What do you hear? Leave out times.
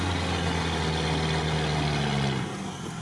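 Off-road vehicle engine heard from inside the cab, revving up and down repeatedly as it drives through deep swamp mud, with a few sharp knocks from the body.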